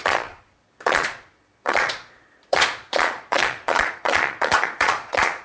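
A roomful of people clapping a rhythm in unison: four even claps, one per beat (a bar of quarter notes in 4/4), then eight claps twice as fast (a bar of eighth notes).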